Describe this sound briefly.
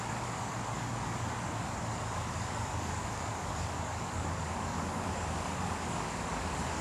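Steady urban outdoor background noise: a constant low hum with an even hiss over it, and no distinct events.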